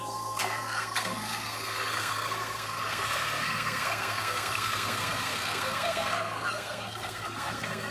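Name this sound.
diesel engine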